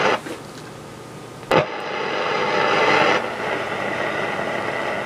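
Static hiss and crackle from the loudspeaker of a Philips 470A valve radio, which the owner puts down to a wave band switch that needs cleaning. The hiss drops away after about half a second, a single sharp crackle comes just under two seconds in, and the hiss then swells back and carries on.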